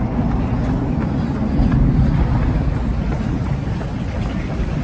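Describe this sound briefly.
Wind buffeting a handheld microphone as the runner moves.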